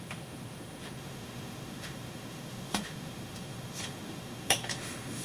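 Light, sharp clicks and taps of paper pieces and craft supplies being handled and placed on a work table, a handful spread over the seconds, two of them louder, with a soft rustle of paper near the end.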